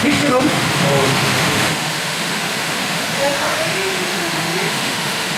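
Steady rush of water in fish-farm tanks, with a woman's voice briefly near the start and fainter voices in the middle.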